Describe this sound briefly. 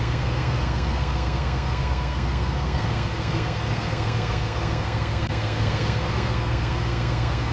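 Jodel DR1050 light aircraft's engine running steadily, heard inside the closed cockpit on final approach.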